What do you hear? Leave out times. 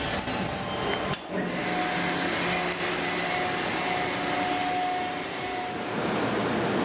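Automatic soft-cloth car wash running: a steady rush of spraying water and spinning cloth wash strips.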